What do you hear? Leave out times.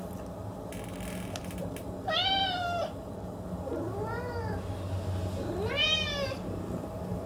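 Domestic cat meowing again and again.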